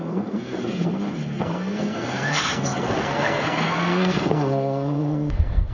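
Subaru Impreza rally car's flat-four engine revving up and down hard through the gears as it slides on gravel, with a sharp crack about two and a half seconds in. Near the end it cuts to a low, heavy rumble as a Mitsubishi Lancer rally car approaches.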